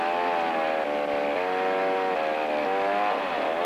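Two-stroke chainsaw running at speed while cutting brush and small trees, its engine pitch shifting up and down in steps as the load changes. About three and a half seconds in it dips sharply and climbs back.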